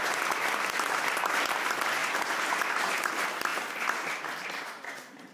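Audience applauding, dense clapping that thins and dies away near the end.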